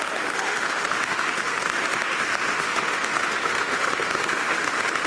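Crowd applauding, a steady dense clapping that holds at one level.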